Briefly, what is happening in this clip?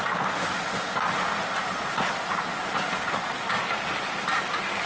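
GWR 42xx class 2-8-0 tank engine moving off with its train, steam hissing steadily around its cylinders.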